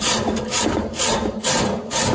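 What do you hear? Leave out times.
Hand brush scrubbing a rusty table fan's wire guard and housing in rhythmic back-and-forth strokes.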